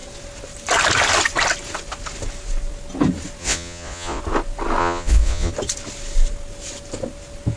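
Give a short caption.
Water sloshing and trickling in a plastic basin in three short bursts, with a few small knocks and clicks between them.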